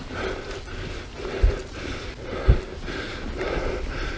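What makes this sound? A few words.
breathing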